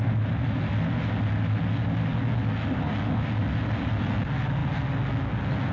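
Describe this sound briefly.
A formation of propeller biplanes flying overhead, their engines making a steady droning hum, heard through a steady hiss.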